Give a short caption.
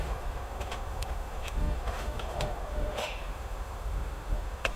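A metal spoon stirring and knocking in a steel camping mug, giving a string of irregular clinks, some with a short ring, over a low steady rumble.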